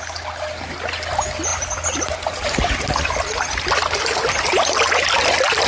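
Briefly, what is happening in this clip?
Shallow stream water trickling and gurgling.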